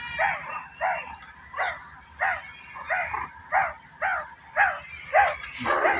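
Meerkats giving a run of short, high calls, about two a second, each rising and falling in pitch. Near the end the calls come louder and closer together, several overlapping.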